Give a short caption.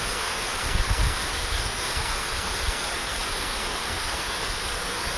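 Steady rush of water tumbling down a rocky cascade and spilling over a stone weir.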